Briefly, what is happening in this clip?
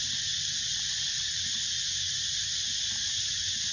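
Steady insect chorus in the forest, a continuous high-pitched shrill drone that does not break or change.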